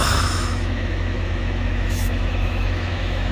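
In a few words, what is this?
background rumble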